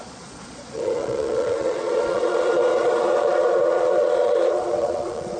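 Steam whistle of the D51 498 steam locomotive blowing one long blast that starts about a second in, with several tones sounding together. It is loudest for about four seconds, then weakens and is still sounding at the end.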